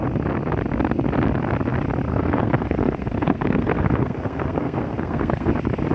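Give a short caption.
Ocean surf breaking and washing up on a sandy beach, a continuous rushing noise, with wind buffeting the microphone.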